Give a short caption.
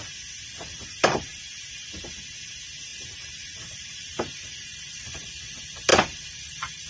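Old nails being pulled from a wooden garage door jamb with a hand nail puller.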